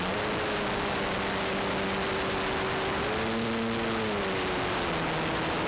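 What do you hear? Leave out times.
Electric motor and propeller of a Multiplex Acromaster RC plane heard from on board. Its tone drops and rises several times as the throttle changes, under heavy wind rush on the microphone.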